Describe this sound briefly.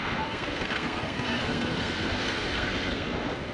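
Small single-cylinder motorcycle engine running while riding, its pitch rising and falling with the throttle, under heavy wind buffeting on the microphone.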